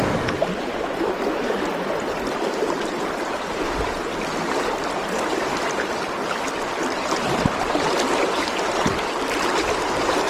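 Shallow river running fast over rocks and riffles: a steady rush of moving water.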